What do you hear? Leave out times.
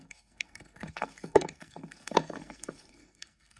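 Snap-off utility knife blade scraping the crust off a lump of mokka clay, in a run of uneven scratchy, crumbly strokes.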